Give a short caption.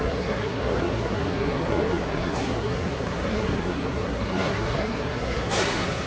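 Siemens R160B subway car standing at the platform with a steady background rumble.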